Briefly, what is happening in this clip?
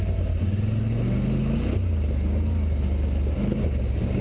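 Polaris Sportsman 850 XP ATV's parallel-twin engine running while riding, its pitch rising and falling over and over as the throttle is worked, with tyre noise on a rocky dirt trail underneath.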